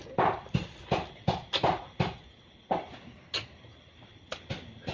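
Close-up eating sounds of steamed crab: shell and claw cracking and crunching between the teeth, in about ten sharp, irregular clicks with short pauses between them.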